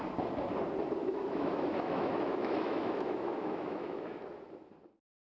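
A tall stacked tower of small boxes collapsing: a sudden crash, then a dense clatter of many boxes tumbling and hitting the floor for about five seconds, fading slightly before it cuts off.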